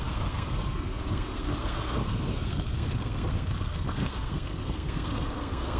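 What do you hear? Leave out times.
Wind buffeting the microphone of a camera riding on a mountain bike, with the rumble of the bike and its tyres rolling over the trail.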